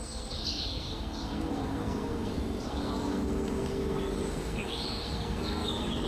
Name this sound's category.
Soundscapes > Nature